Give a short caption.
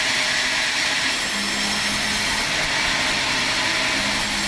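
Band sawmill running.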